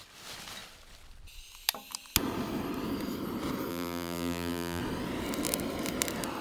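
Lump charcoal clattering and settling in a grill, then two sharp clicks and a gas blowtorch lit with a sudden steady roar, blasting flame into the charcoal to start it; the roar cuts off near the end.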